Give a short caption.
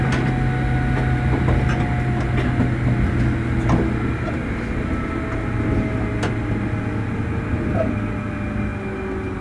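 JR Kyushu 103 series EMU heard from inside motor car MoHa 102-1510, slowing down: the whine of its traction motors and gears falls steadily in pitch and fades.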